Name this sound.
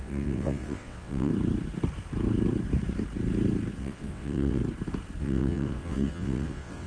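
cat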